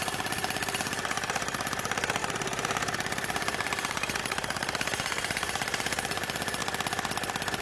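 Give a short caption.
Electric jackhammer breaking up a concrete footing.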